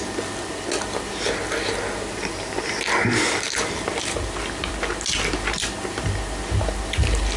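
A person chewing and biting into a grilled ham-and-cheese sandwich: scattered small crunches and mouth clicks, with a low rumble of movement in the middle.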